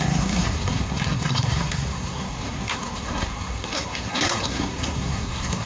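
A small engine running steadily, with a few sharp clicks about halfway through.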